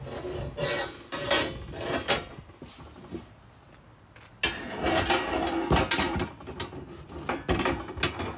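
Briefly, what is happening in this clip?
Cast-iron parts of a Singer sewing-machine treadle base being handled and set against each other on a wooden table: scattered sharp knocks and clanks, with stretches of scraping and rubbing of metal on wood in between.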